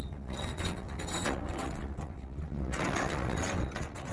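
Metal chain clanking and scraping on a boat's steel deck as a moored wave buoy with its chain is handled for deployment, over a steady low rumble.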